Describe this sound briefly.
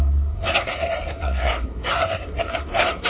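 Metal spoon scraping spent coffee grounds out of a pressurized dual-wall portafilter basket.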